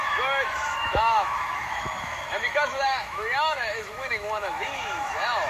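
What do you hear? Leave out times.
Game-show audio played through a laptop's speakers: overlapping excited voices shouting and squealing with no clear words, the reaction to a panelist being drenched in slime.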